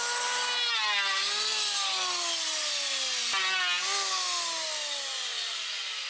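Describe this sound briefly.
Power saw cutting wood: the motor's pitch sags and recovers several times under the load of the cut over a steady hiss.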